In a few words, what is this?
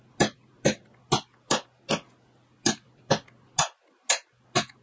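punch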